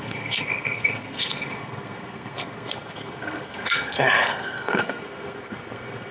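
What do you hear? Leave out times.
Metal clicks and scrapes from handling a Polytron washing machine's spin-dryer motor as its wound stator is worked out of the steel housing.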